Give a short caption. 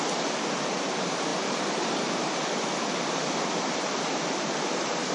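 Steady rush of fast river current flowing around a wading angler, close to the microphone.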